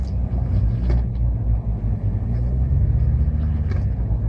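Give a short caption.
Off-road 4x4 engine running steadily as it crawls over loose rock, with scattered sharp clicks and knocks of stones.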